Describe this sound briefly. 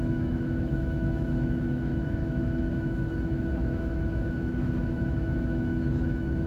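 Cabin noise of a Boeing 737-700 taxiing, heard from a window seat over the wing.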